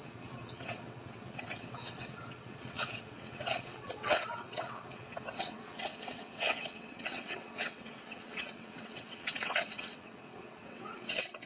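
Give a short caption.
Steady, high-pitched insect chorus, with scattered sharp clicks and knocks.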